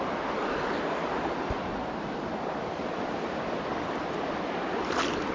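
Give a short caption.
Steady rush of a shallow river running over rocks and riffles, with a few brief clicks.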